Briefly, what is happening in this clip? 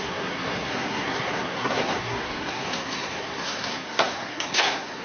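A plastic shopping bag rustling and crinkling as it is handled.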